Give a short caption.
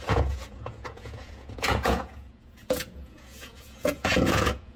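Plastic containers handled on a glass refrigerator shelf.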